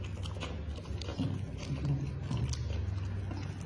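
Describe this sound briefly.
A bully-type dog chewing raw meat, with irregular wet bites and smacking of the jaws.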